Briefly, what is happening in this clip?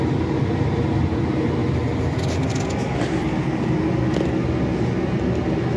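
American Standard two-piece toilet flushing, with water rushing and refilling steadily.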